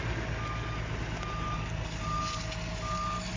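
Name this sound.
reversing alarm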